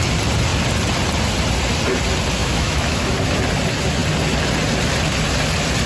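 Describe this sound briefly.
Heavy thunderstorm rain pouring steadily, an even hiss of downpour on pavement and cars.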